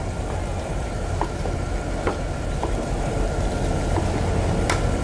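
Steady low rumble of a gas burner under a wok of simmering garlic sauce, with several short sharp clicks of metal tongs against the wok as fried chicken drumsticks go in.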